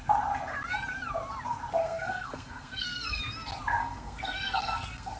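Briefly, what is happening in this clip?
Newborn Ragdoll kittens mewing faintly while nursing.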